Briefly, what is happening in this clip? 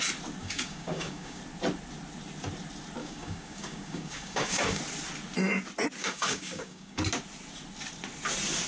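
Plastic spreader scraping Bondo body filler.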